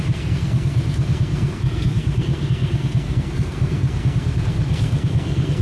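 An engine running steadily, a low, fast, even throb.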